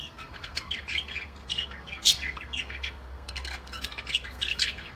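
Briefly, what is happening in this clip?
A mixed flock of budgerigars and zebra finches chattering and chirping, with many short, sharp calls overlapping in a continuous stream.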